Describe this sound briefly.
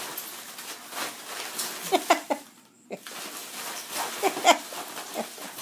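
Foam packing peanuts rustling, crunching and clattering in a plastic tub as a ferret burrows and thrashes through them.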